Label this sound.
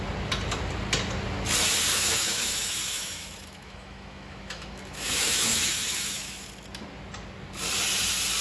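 ratchet wrench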